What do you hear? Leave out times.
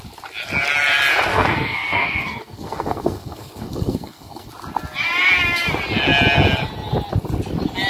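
A flock of young Harri lambs bleating.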